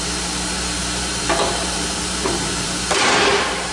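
Surface grinder running with a steady hum. Two light clicks come near the middle, and a short burst of noise about three seconds in.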